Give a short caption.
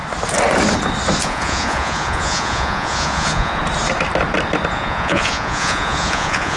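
A thin plastic jack-o'-lantern mold being cut and peeled off a concrete pumpkin: sharp plastic snaps and cracks.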